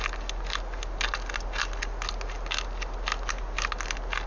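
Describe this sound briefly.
Hand-twisted spice grinder crunching and clicking as it grinds seasoning.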